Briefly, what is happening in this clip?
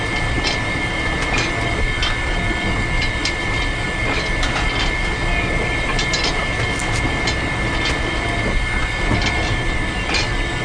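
Small electric motor of a miniature model juice press running steadily with a constant high whine, over a rattling hum and scattered light clicks.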